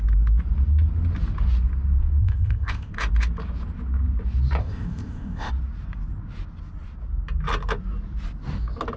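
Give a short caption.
Metal clicks and clinks of a socket and ratchet as bolts are turned by hand to fix a plastic housing to a van, coming in quick irregular runs, with scraping and a low rumble underneath.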